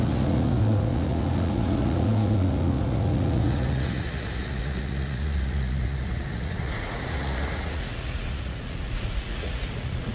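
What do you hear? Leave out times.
Three Suzuki outboard motors running at speed, a steady engine tone under the rush of wake water and wind on the microphone.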